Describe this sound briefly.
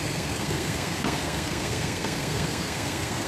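Steady, even hiss.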